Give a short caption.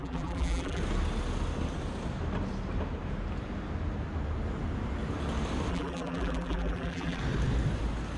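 Road traffic on a city street: motor vehicle engines running and passing, with a steady low engine hum.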